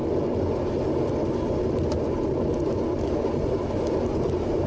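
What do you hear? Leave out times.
Steady wind and road rumble on an action camera riding on a moving bicycle.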